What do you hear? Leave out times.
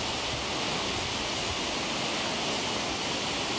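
Reservoir water overflowing a dam's stepped spillway and running down the sloping apron: a steady, unbroken rushing of falling water.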